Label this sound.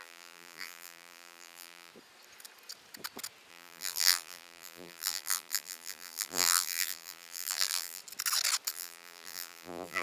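duct tape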